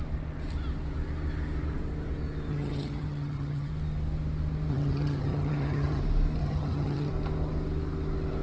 klein vliegtuig trekt zweefvliegtuig
vliegtuigje in de verte trekt zweefvliegtuig
Leiden, The Netherlands, September 2011